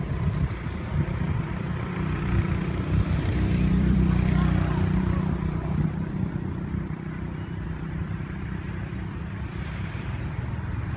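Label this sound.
motor vehicle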